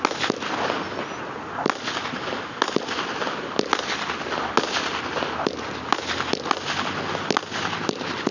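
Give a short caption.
Medusa aerial repeater firework firing shot after shot.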